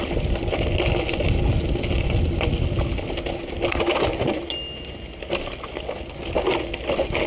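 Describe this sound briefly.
Giant Boulder 0 29er mountain bike rolling down a dirt singletrack: the tyres crunch over dirt and leaf litter, and the bike rattles with many small knocks from the bumps.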